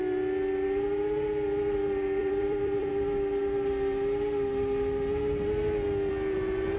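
Quadcopter's electric motors and propellers whining steadily, heard from the camera on the drone itself. The pitch holds nearly level with slight wavers and rises a little near the end, over a low rush of air.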